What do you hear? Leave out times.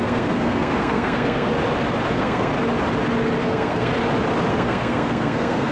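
Shinkansen bullet train running into the station.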